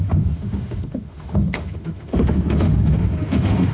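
A kayak breaking through thin lake ice: a low grinding crunch with sharp cracks and snaps of the ice, growing denser and louder about two seconds in.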